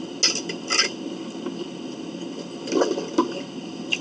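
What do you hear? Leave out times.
Eating at a table: a metal fork clinking on a dish a few times between quiet chewing.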